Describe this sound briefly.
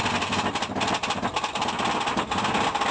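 Mine-train roller coaster climbing a chain lift hill: a fast, steady mechanical clatter of the lift chain and anti-rollback ratchet under the rumbling train.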